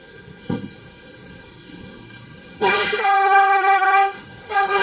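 A loud, steady, single-pitched horn sounds in two long blasts, the first starting about two and a half seconds in and the second after a short gap. A short knock comes about half a second in.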